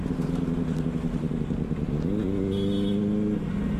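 Benelli 600i superbike's inline-four engine and exhaust running in traffic; about two seconds in the revs rise quickly, hold for about a second, then drop back.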